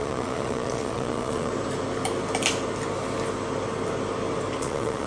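Hydrotherapy underwater treadmill running: a steady machine hum and hiss with water sloshing around a West Highland white terrier walking on the submerged belt. A short sharp sound comes about two and a half seconds in.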